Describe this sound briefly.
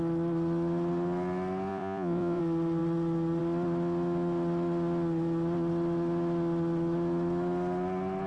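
Honda CBR600RR race bike's inline-four engine at high revs, heard from the bike itself: the pitch climbs and sags through the corners, with several sharp breaks at gear changes.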